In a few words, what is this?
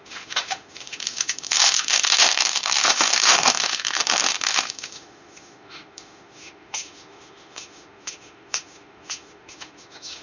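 foil wrapper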